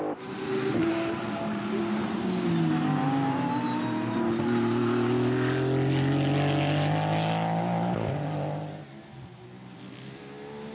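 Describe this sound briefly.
Maserati MCXtrema's 3.0-litre twin-turbo V6 race engine accelerating hard on track, its pitch climbing and dropping through gear changes, with sharp cracks at the shifts.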